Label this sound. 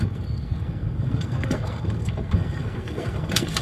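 boat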